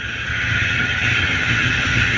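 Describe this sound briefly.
ATV engine running steadily as the quad is ridden along a dirt trail, heard from the rider's own machine. There are a few short clicks.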